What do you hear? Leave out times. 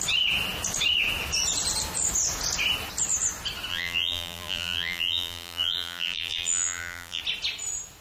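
Woodland birdsong recording.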